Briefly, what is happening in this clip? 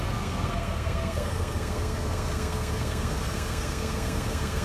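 Cummins ISB diesel of a hook-hoist roll-off truck running steadily while the hydraulic hook arm moves, with a steady whine over the engine.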